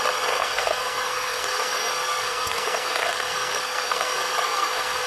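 Screws being driven out of a mini PC's cooling fan assembly with a screwdriver: a steady hum and noisy whir with light clicks and scrapes of metal and plastic, cutting off abruptly near the end.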